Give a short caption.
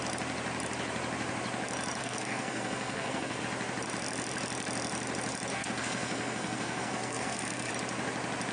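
A steady mechanical hum like an idling engine, unchanging throughout.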